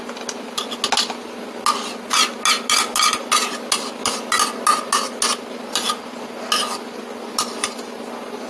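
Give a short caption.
A metal spoon scraping and clinking against a stainless-steel bowl while scooping out sour cream, in several runs of quick clinks and taps with short pauses between.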